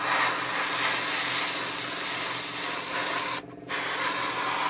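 Airbrush spraying with a steady hiss that cuts out for a moment about three and a half seconds in, then starts again.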